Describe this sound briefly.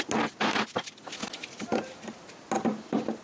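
Irregular clicks, taps and scrapes of small hard objects being handled on a wooden bench: plastic cable clips and steel screwdriver bits picked up, set down and pressed into place.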